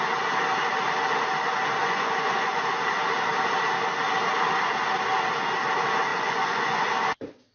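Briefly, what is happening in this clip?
Propane burner running steadily under a stainless brew pot, heating a thick mash decoction to the boil.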